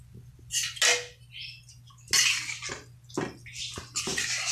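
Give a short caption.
A metal spatula clanks and scrapes against a wok as glass noodles are stirred into boiling chicken broth, with the liquid sloshing.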